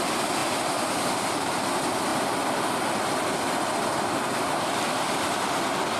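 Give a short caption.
Steady rush of surf breaking and washing along a beach.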